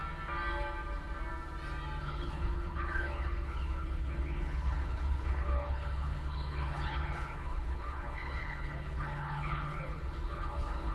osnabrück, schlosspark, schüler und glocken
project: social ambiences/ listen to the people - in & outdoor nearfield recordings